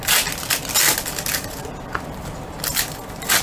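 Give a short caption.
Foil trading-card pack wrappers being torn open and crinkled by gloved hands, a run of short, sharp crinkles and snaps.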